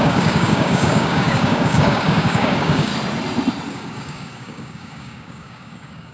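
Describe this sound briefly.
Diesel-hauled parcel train of boxcar vans passing close by: a rising rumble.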